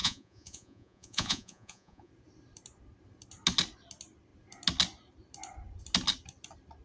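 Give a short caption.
Computer keyboard and mouse being tapped and clicked.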